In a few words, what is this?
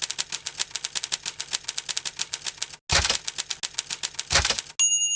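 typewriter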